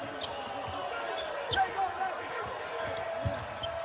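Basketball dribbled on a hardwood court, with scattered sharp bounces, short sneaker squeaks and players' voices on the floor.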